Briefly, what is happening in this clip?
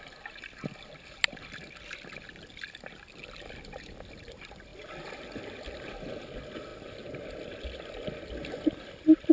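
Muffled underwater sound picked up through a camera's waterproof housing: water gurgling and sloshing in uneven swells, with a few sharp knocks.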